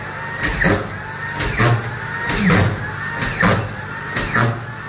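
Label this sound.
screw gun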